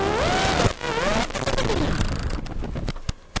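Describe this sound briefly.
Brushless motors of a 4-inch FPV racing quad (DYS 1806 2300KV) whining.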